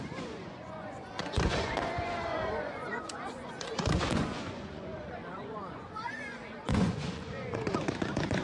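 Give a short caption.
Fireworks display.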